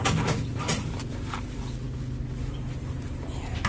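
Soapy hands scrubbing the plastic drip tray and grate of a Donlim KF-6001 espresso machine: a few short scrapes and knocks in the first second, then softer rubbing.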